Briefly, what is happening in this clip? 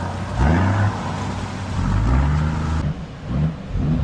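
Four-wheel-drive engine revving hard while driving through deep muddy water, with water and mud splashing.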